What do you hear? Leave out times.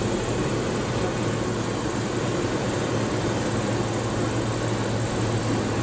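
The single four-cylinder Lycoming O-320 engine and propeller of a 1977 Grumman Cheetah droning steadily, heard from inside the cabin on approach to land. There is a low, even hum with a constant pitch and no change in power.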